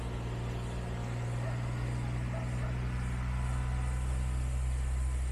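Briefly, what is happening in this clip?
A vehicle engine running steadily with a low drone.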